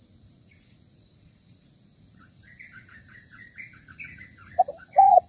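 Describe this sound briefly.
Spotted dove cooing.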